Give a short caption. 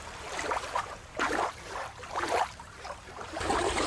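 Water lapping and splashing in uneven small rushes.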